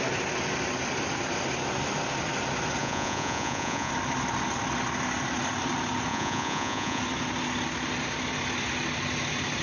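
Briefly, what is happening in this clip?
Fire trucks' engines idling steadily at close range: a continuous, even running sound.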